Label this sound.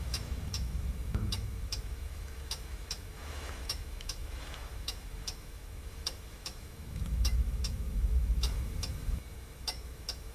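clock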